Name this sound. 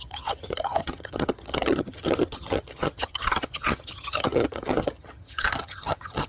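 ice chewing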